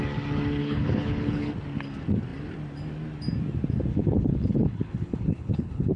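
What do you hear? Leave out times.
Open-wheel race car engine on a lap.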